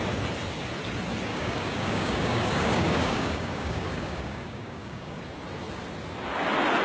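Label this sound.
water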